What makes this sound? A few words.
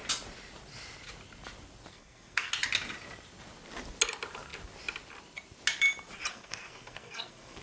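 drill press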